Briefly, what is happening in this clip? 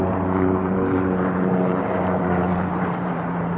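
Bell 407 helicopter in flight, heading away overhead: a steady drone made of several held pitches.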